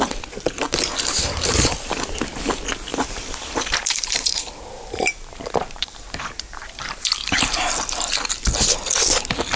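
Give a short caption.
A person chewing and biting grilled sausage close to the microphone: a long, uneven run of small wet clicks and smacks from the mouth.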